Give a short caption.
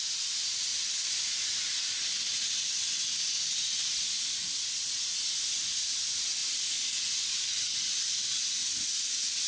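Black 5 (LMS Stanier Class 5 4-6-0) steam locomotive.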